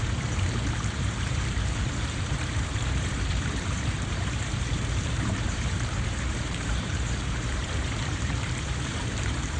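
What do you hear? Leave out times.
Steady, unbroken rush of running water.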